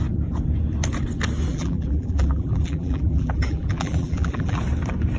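Paper pages of a lab manual being leafed through: light rustles and clicks scattered throughout, over a steady low room hum.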